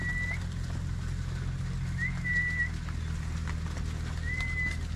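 A person whistling to drive cows along: three short, steady, high whistles a couple of seconds apart, over a constant low rumble.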